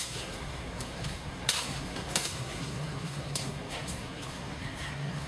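A handful of sharp, irregularly spaced snaps from hand-pruning an avocado tree: cuts and cracking twigs among the branches, over a steady low hum.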